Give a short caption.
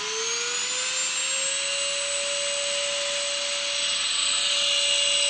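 SilverCrest Shaz 22.2 C3 cordless stick vacuum switched on at max power with a click.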